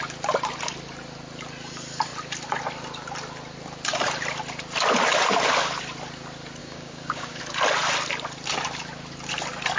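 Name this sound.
water splashing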